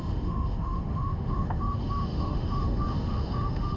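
Airflow rushing over the microphone in flight, with a hang-gliding variometer beeping about three times a second, its pitch slowly rising: the climb tone of a glider gaining height in a thermal.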